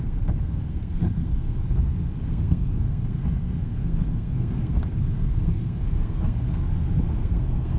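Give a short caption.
Road noise inside a moving car on a wet road: a steady low rumble of tyres and engine, with scattered faint ticks.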